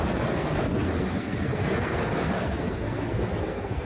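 Small waves breaking and washing up on a sandy beach, a steady surf wash that swells in the first couple of seconds and then eases off.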